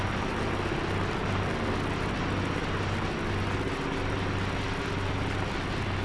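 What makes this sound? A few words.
airplane engine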